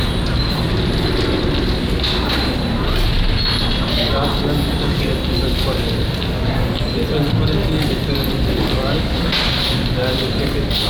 National Chi Nan University, 埔里鎮 - In the school's Square
In the school's Square